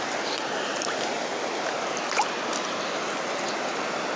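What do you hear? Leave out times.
A river in flood rushing steadily past, its water running through a landing net held in the current.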